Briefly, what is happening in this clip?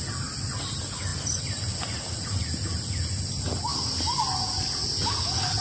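Forest ambience: a loud, steady high-pitched drone of insects.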